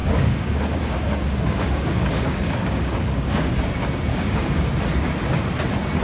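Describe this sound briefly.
Sawmill log-handling machinery running: a steady, loud mechanical din from the log chain conveyor and yard equipment, with scattered sharp clanks and knocks.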